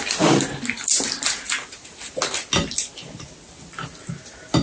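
Light clicks and rustles of plastic takeout containers, utensils and a sauce packet being handled as food is served onto a plate. There is one sharper click about a second in.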